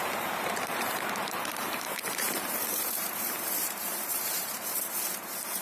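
Rustling and light crackling of dry forest-floor litter close to the microphone, with many small ticks scattered through a steady rustle.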